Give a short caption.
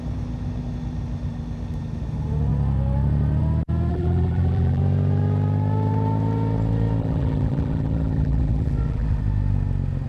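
Lancia Aurelia B24S V6 engine and exhaust while driving.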